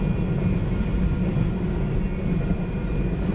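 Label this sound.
freight train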